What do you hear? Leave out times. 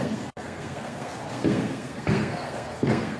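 Bowling alley din: bowling balls rolling down the wooden lanes, with several sharp knocks and clatters of balls and pins, over a background of voices.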